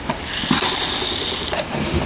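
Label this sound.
foam cutter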